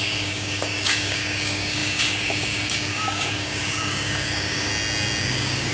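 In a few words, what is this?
motor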